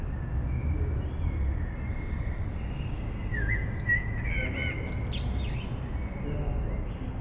Brussels, Molierelaan, Birds and cats.
Avenue Molière, Des oiseaux et un chat sur la cour intérieure.
Forest, Belgium